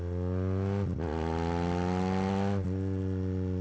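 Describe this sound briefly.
A 2014 BMW R1200GS's water-cooled boxer twin running through an Akrapovič full exhaust system, under way.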